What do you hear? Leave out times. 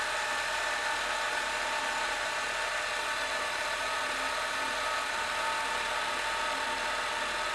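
Small metal lathe running steadily, its motor and gearing giving a whine of several steady tones.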